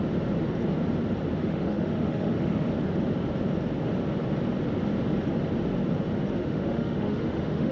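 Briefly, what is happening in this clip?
Car driving at speed on a sealed country road: steady tyre and engine road noise heard from inside the cabin.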